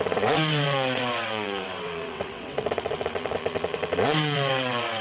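Motorcycle engine revved sharply twice, about four seconds apart, the revs falling away after each blip. A fast ticking idle quickens before the second rev.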